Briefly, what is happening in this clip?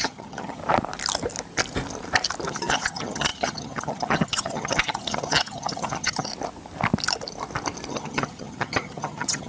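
Close-miked chewing of a mouthful of mixed rice.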